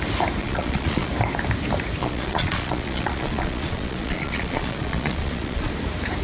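Cat lapping water from a drinking glass: a run of quick, irregular wet clicks from its tongue.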